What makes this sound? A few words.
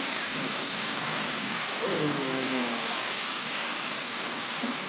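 rushing noise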